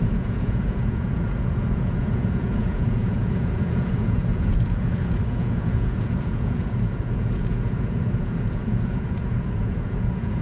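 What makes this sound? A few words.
car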